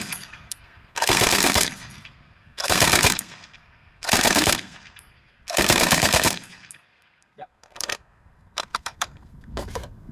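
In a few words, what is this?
machine gun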